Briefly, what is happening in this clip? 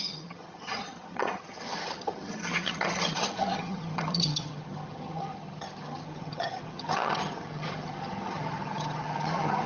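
Scattered light metallic clicks and taps from the parts of a disassembled scooter starter motor being handled.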